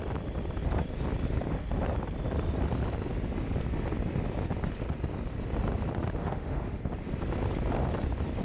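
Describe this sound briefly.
Yamaha Super Ténéré adventure motorcycle's parallel-twin engine running at speed.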